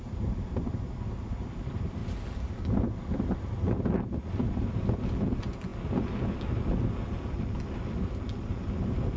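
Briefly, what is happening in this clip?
Strong wind blowing across the microphone: a loud, low buffeting noise that rises and falls in gusts.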